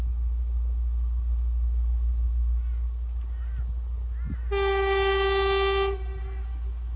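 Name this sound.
train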